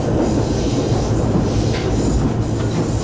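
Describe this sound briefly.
Ichibata Electric Railway 5000-series electric train (ex-Keio 5000), heard from inside the car at speed.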